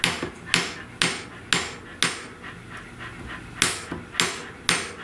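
Hammer flattening the annealed end of a steel saxophone key spring on the anvil face of a bench vise: sharp metal-on-metal blows about two a second, each with a short ring. The blows pause once, for about a second and a half, near the middle.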